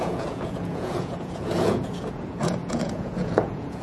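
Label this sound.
spatula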